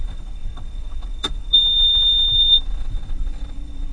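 A click, then a single steady high-pitched beep lasting about a second from a Bobcat E35i mini excavator's instrument panel, the kind of warning beep the panel gives as the key is switched on and the display powers up. Small handling clicks and a low rumble sit underneath.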